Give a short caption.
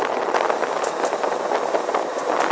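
Electric go-kart conversion with a belt-driven Motenergy brushless motor on the move: steady tyre and wind noise with scattered rattles and clicks from the chassis, and a faint steady whine.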